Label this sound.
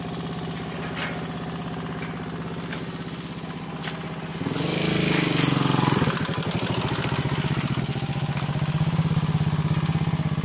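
motorcycle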